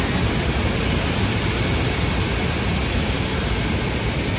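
Steady rushing, rumbling noise from the camera riding on the implement towed by an RC model Fendt 1050 tractor as it rolls over sandy ground, with no clear motor tone.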